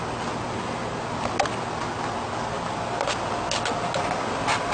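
Handling noise: a few sharp clicks and light knocks over a low steady background, the loudest about one and a half seconds in, another about three seconds in, then a quicker cluster of lighter clicks near the end.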